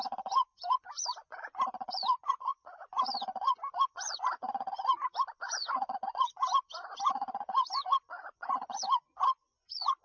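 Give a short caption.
White-breasted waterhen chicks calling for the parent.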